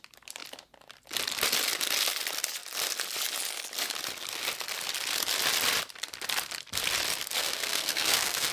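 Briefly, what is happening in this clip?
Plastic noodle packaging crinkling and rustling loudly as the bag is handled and opened and its packets are pulled out.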